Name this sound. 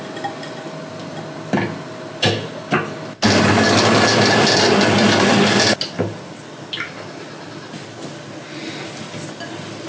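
food chopper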